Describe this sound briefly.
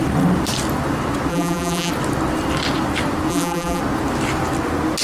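Hands packing a rice-and-meat stuffing into dried Altınözü red peppers: soft squishing of the wet filling with a few scattered sharp clicks and crackles.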